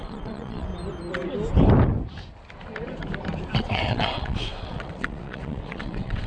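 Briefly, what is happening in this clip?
Rugby referee's running footfalls on an artificial-turf pitch, picked up close by a body-worn camera as a steady run of thuds with clothing rustle.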